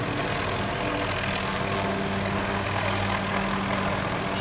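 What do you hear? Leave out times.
Light helicopter hovering with a tree-trimming saw slung below it on a long line, clearing a power-line corridor. The rotor and engine run steadily, with several steady hum tones under the broad noise.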